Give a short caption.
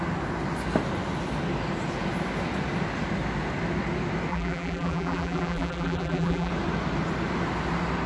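Steady hum of city street traffic, with occasional faint clicks.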